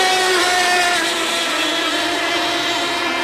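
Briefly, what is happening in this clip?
Small two-stroke engines of radio-controlled model tunnel boats racing on a pond.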